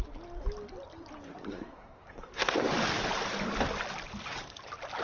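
A child plunges into an inflatable paddling pool filled with water and Orbeez gel beads. There is a sudden big splash a little under halfway through, followed by continued splashing and sloshing water.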